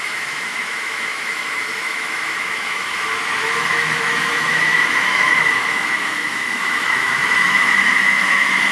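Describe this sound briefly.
Model railway trains running round the track, giving a steady high whine from the motors and wheels.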